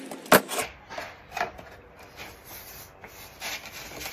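Cordless drill finishing driving a screw into a pine board, with a couple of sharp knocks, stopping within the first second. Then wood rubbing and scraping as the hinged pine box and board are handled.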